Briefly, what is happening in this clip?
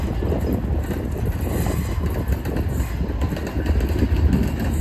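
Flatcars of a freight train carrying track-maintenance machines rolling past close by: a steady rumble of steel wheels on the rails.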